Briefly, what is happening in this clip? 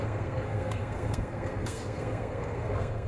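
Engine of a Grad rocket launcher truck running under way, heard from inside the cab: a steady low drone over road and cab noise, with scattered rattles and knocks.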